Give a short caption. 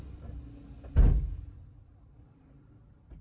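Tesla car doors and trunk lid being shut one after another.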